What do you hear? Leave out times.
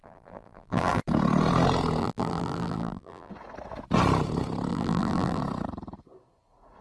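Tiger roaring repeatedly.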